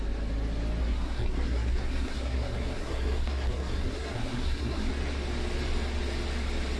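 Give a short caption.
Old bus's diesel engine running steadily under load, with a deep low drone and an engine note that slowly rises and falls with the revs.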